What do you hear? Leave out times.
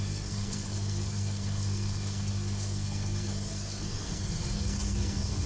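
Washing machine running with a steady low motor hum and an even hiss, plus a faint steady high whine.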